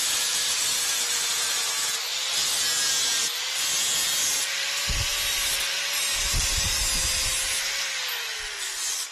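Angle grinder working steel bracket stock: a loud, steady motor whine under a hiss of grinding, with heavier rumbles about midway. Near the end the disc comes off the work and the motor winds down.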